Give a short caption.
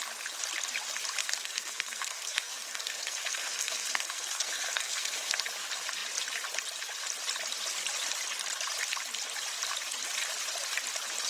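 Steady, even flowing-water sound like a running stream, unbroken throughout.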